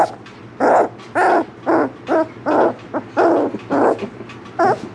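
Young standard poodle puppies crying: a string of short, pitched cries, about two a second.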